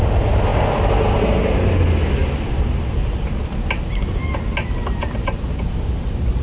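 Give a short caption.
Small clicks and rustling of hands working an ignition coil loose from an outboard's powerhead.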